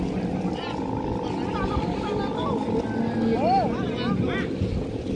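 Bamboo hummers (guangan) on Balinese kites droning in the wind, several steady pitches layered at once, with crowd voices and gliding calls over them.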